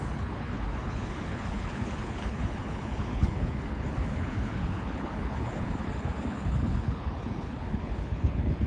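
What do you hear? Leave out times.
Steady city street noise: a continuous wash of road traffic with a low rumble.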